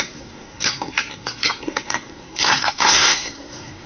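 Panini sticker packet handled and torn open by hand: a run of small crinkles and clicks, then a louder stretch of rustling tearing about two and a half seconds in.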